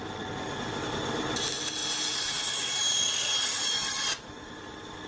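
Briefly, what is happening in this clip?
A small tabletop bandsaw running and trimming excess Kydex thermoplastic sheet from a molded sheath half.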